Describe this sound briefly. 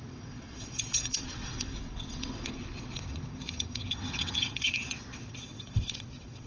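Small clicks and light metallic rattles of a die-cast toy car being handled and turned in the fingers.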